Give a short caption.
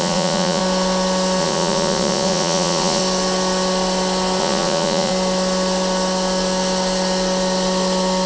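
Hiss of compressed air from an automotive paint spray gun, over a steady hum of running machinery.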